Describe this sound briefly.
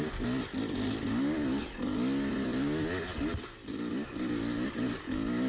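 Yamaha two-stroke dirt bike engine, heard from the rider's position, revving up and falling back again and again as the throttle is worked.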